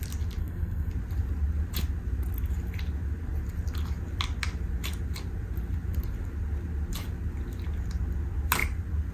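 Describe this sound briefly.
Clear slime with sequins and flower charms being pressed and poked by fingers in a plastic tub, giving irregular sticky pops and clicks.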